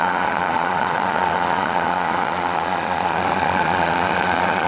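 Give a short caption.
Vintage Handy Hannah metal electric hair dryer running: a steady whir of its motor and fan blowing air, with a low electric hum underneath.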